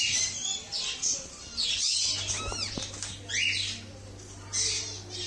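Pug in labour panting in quick, noisy breaths, with short high-pitched rising whimpers every second or two.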